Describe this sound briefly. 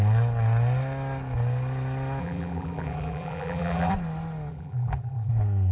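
Mitsubishi Lancer Evolution X's tuned 500 hp turbocharged 2.0-litre four-cylinder revving at low speed on snow.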